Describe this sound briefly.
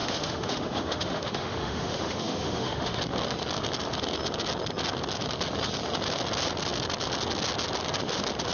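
Steady wind buffeting the microphone of a moving motorcycle, over the motorcycle's running and road noise.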